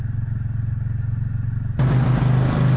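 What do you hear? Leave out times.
ATV engine running steadily while wading through deep floodwater.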